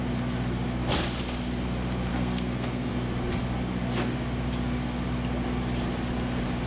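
Steady low drone of a fishing boat's engine running at a constant speed, with a single sharp knock about a second in.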